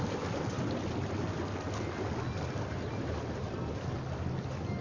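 Steady rush of water bubbling from a hot tub's jets, with a low steady hum underneath.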